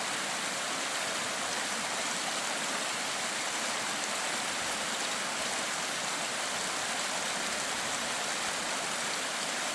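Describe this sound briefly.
Creek water rushing steadily over rocks, an even hiss of running water.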